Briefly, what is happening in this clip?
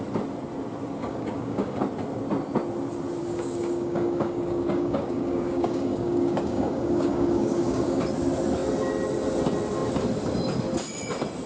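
An ex-JR 107 series two-car electric multiple unit moves off and rolls slowly past, its wheels clicking over rail joints and points under a steady hum from the train.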